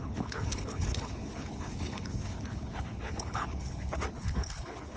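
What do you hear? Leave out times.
Dogs panting while running and playing, their paws patting on the ground in quick scattered taps.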